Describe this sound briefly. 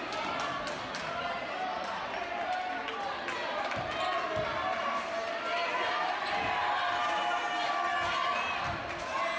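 A basketball bouncing on a hardwood gym floor during play, a run of sharp thuds, with spectators' voices throughout.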